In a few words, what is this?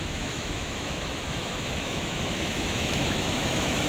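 surf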